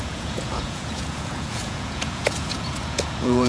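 Low, steady rumble of wind on the microphone, with a man's voice briefly just before the end.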